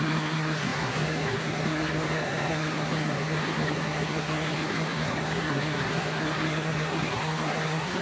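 A steady, even mechanical hum with a low drone and a hiss over it, unchanging throughout, like a fan or motor running in the room.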